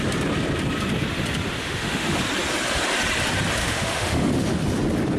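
Wind buffeting the camera microphone: a loud, steady rushing noise.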